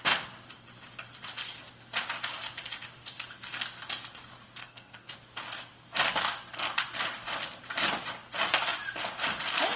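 Plastic poly mailer bag crinkling and rustling as a garment is packed into it and the bag is pressed flat, in irregular bouts that are loudest from about five and a half to eight and a half seconds in.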